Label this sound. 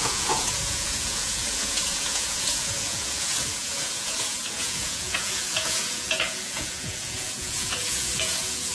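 frying pork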